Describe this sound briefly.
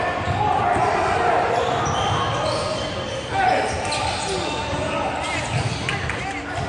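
Basketball game on a hardwood court: the ball bouncing, with players and onlookers calling out, echoing in a large gym.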